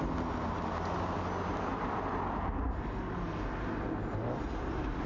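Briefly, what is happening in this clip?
2017 Audi S3 Cabriolet's turbocharged 2.0-litre four-cylinder engine pulling hard. Its pitch climbs several times, with gear changes between the climbs.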